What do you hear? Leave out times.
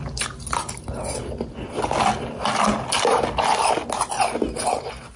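Close-up chewing of powdery, slushy ice: a steady run of soft, irregular crunches.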